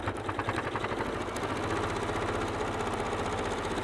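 Elna electric sewing machine stitching fast, top-stitching along a zip. The needle's rapid clatter starts at once, picks up speed over the first second, then runs at a steady fast rate.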